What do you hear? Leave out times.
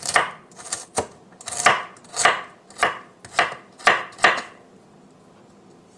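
Chef's knife chopping carrots on a wooden cutting board.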